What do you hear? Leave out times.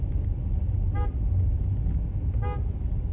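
Vehicle horns honking repeatedly in busy street traffic: about ten toots, mostly short, some in quick runs of two or three and one longer blast, over a steady low engine and traffic rumble.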